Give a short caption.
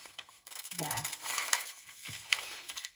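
Sheets of tracing paper and drawing paper rustling and crinkling as they are handled and shifted on a tabletop.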